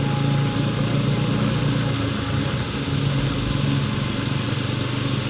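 Bajaj Pulsar NS200's single-cylinder engine running steadily at low revs.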